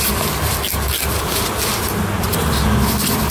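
Fine sandpaper rubbed on a small corroded metal battery contact, a faint scratchy rubbing with a few sharper scrapes, to remove the corrosion left in the surface. A low steady hum runs underneath.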